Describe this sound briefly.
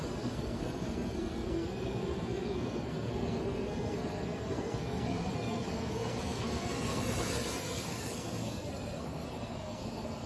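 N700-series Shinkansen train pulling out of the station and accelerating past along the platform.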